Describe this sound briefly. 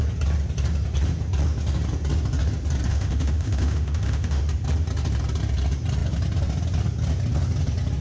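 Chevelle V8 with a Holley EFI throttle body idling, with a steady low rumble and an uneven pulse; it has been started to see if it will run on only seven cylinders.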